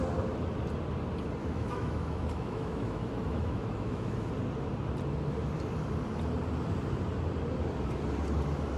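City street traffic: a steady rumble of passing and idling motor vehicles, with a brief hiss right at the start.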